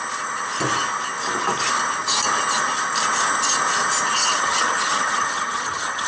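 Silicone basting brush spreading oil across a nonstick pan: a run of faint, irregular brushing strokes starting about half a second in and fading near the end, over a faint steady hiss.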